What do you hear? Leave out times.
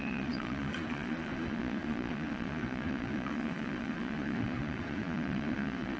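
Steady rushing of river water over rapids.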